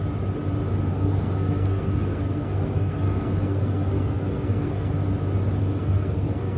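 Steady machine hum with a low drone and a faint, thin high whine held at one pitch throughout.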